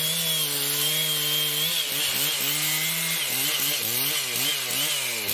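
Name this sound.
chainsaw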